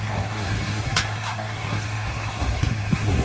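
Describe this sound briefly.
Crawler bulldozer's diesel engine running steadily.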